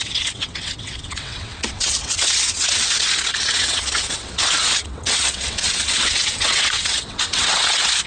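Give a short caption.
Aluminium foil crinkling and crumpling as it is folded and pressed by hand into parcels.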